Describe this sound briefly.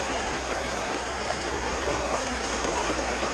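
Creek water running steadily over rocks, an even rushing hiss with no change.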